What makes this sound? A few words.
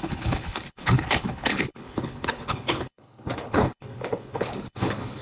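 dishes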